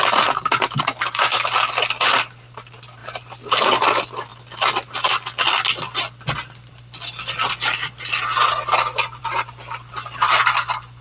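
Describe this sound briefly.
Parchment paper and card rustling and scraping in irregular bursts as they are handled, over a steady low hum.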